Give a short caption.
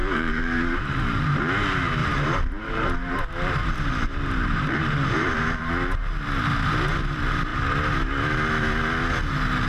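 Yamaha YZ250F's single-cylinder four-stroke engine revving up and down again and again as the motocross bike is ridden hard round a dirt track, with knocks and clatter from the bike over the bumps, heard from a helmet-mounted camera.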